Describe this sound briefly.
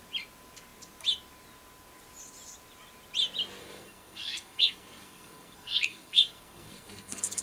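Small songbirds chirping.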